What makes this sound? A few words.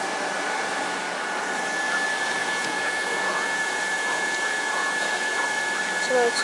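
electric train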